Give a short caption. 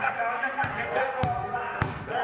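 Players shouting to each other over a basketball bouncing on a hardwood gym floor.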